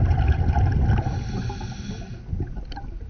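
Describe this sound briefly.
A scuba diver's regulator breathing underwater.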